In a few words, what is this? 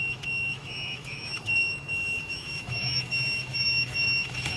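pager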